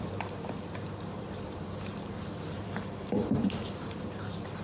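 Wooden spoon stirring thick melted chocolate in a glass dish: faint wet scraping, with a couple of soft knocks or squelches about three and a half seconds in.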